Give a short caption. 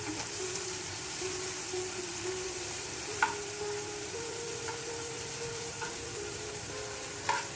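Chopped onions, green chillies and tomatoes sizzling steadily in hot oil in a frying pan, stirred with a spatula that now and then clicks and scrapes against the pan.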